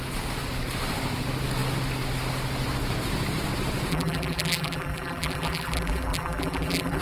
Norway, Oslo, Oslo Radhus, Fountain, water, binaural
Oslo, Norway, 3 June, ~11:00